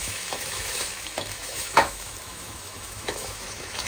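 Frozen mixed vegetables, shrimp and chicken pieces sizzling in a hot pan. A wooden spatula stirs them, with a few short scrapes and knocks against the pan, the sharpest about two seconds in.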